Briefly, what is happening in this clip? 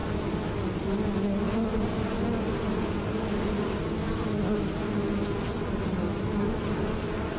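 Many honeybees buzzing at a hive entrance as foragers land and take off, a steady, wavering hum.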